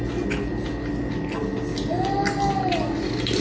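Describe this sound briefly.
Cutlery and a porcelain soup spoon clicking against dishes during a meal, in scattered light clinks.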